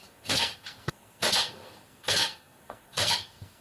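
Pneumatic brad nailer driving brads into wooden trim strips: four short, sharp shots about a second apart, with a fainter click among them.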